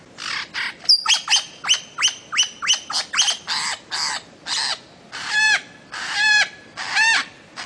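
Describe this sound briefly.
Bird-of-paradise calling: a rapid, almost unbroken series of loud, harsh calls, many of them short notes sliding downward in pitch, with brief pauses between runs.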